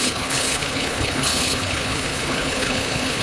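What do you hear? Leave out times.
A 2004 VW Beetle's 1.8-litre turbo four-cylinder idling steadily, with four short hisses of aerosol carburetor cleaner sprayed over the vacuum fittings.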